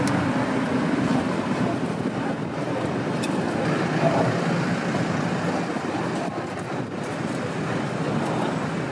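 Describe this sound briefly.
Steady street ambience: traffic noise with faint background voices.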